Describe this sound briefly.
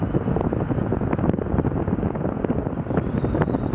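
Wind buffeting the microphone of a camera in a moving car, over steady road and tyre noise from driving at speed.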